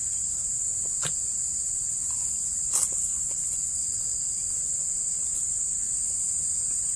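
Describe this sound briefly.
A steady high-pitched insect drone, like crickets, with a few short clicks and scrapes of a fork and spoon against a plastic plate and soft chewing.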